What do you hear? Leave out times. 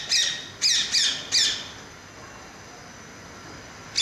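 Parrot squawking: a quick run of about eight harsh calls, each falling in pitch.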